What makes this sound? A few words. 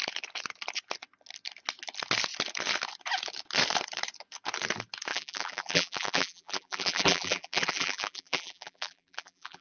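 foil wrapper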